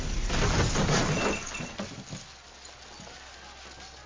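Glass and debris shattering and clattering down after a blast. It is heavy for about the first two seconds, then dies down to a quieter scatter.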